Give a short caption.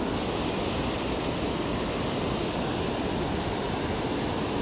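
Water pouring over a low concrete spillway dam and churning into the river below, a steady, unbroken rushing.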